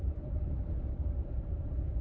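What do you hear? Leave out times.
Steady road and engine noise heard inside a van's cabin while driving at highway speed, mostly a deep low rumble.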